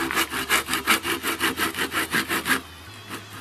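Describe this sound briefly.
Hand saw cutting through a log in quick back-and-forth strokes.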